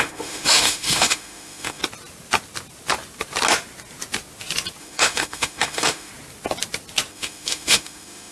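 Metal acrylic paint tubes and their plastic tray being handled and set down on a table, making scattered light clicks and taps. The loudest tap comes near three and a half seconds in, and there is a quick run of taps around five to six seconds.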